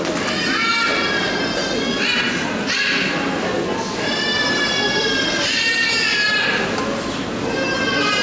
Soundscapes > Indoors
Children shouting in a supermarket
A very young child cries and screams, and his big sister echoes him.